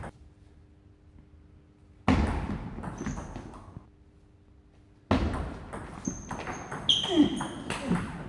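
Table tennis doubles rally: the celluloid ball clicks off the paddles and the table in quick bursts, with players' short shouts, broken twice by pauses of near silence.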